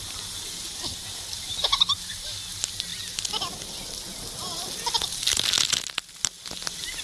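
Several people's voices giving short, wavering, high squeals and laughs, over a steady hiss of moving water.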